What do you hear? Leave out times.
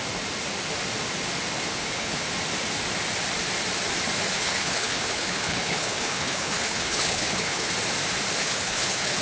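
Waterfall: a steady rush of many thin streams of water falling from a rock ledge onto the rocks below.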